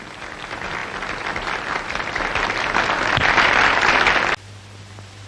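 Nightclub audience applauding, swelling steadily louder for about five seconds, then cut off abruptly.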